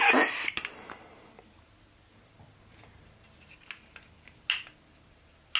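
A short, breathy blow into a plastic Pez parrot whistle at the start, lasting about half a second and falling in pitch. Two sharp plastic clicks come near the end, about a second apart.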